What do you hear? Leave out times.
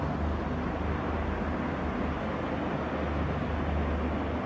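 Steady rush of surf breaking on a rocky shore, with a low rumble of wind on the microphone.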